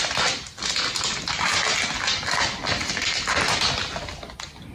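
A foil Pokémon Team Up booster pack wrapper being torn open and crinkled, with the cards slid out and handled. Irregular crinkling and rustling that dies away near the end.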